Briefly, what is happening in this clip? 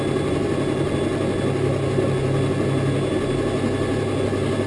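Electric potter's wheel motor running with a steady low hum while a clay pot is thrown on it.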